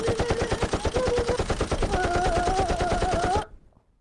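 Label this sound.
machine gun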